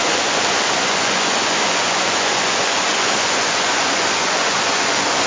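Waterfall rushing, a steady unbroken roar of falling water.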